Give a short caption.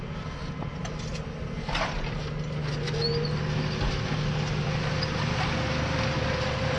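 Diesel tractor engine running steadily under load while pulling a reversible plough, heard from inside the cab as a steady hum and drone.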